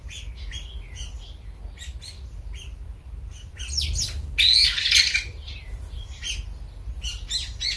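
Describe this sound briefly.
Small songbirds chirping in short groups of high calls.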